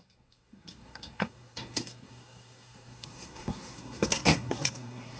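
Doorknob turning and doors being opened, heard as scattered clicks and knocks, with a cluster of sharper knocks about three and a half seconds in as a glass storm door is opened. A steady low hum comes in after that.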